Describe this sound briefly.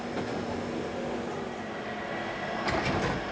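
London Underground Bakerloo line electric train, a 1972 Stock unit, giving a steady hum with a held low tone.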